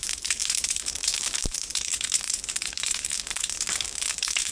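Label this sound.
fire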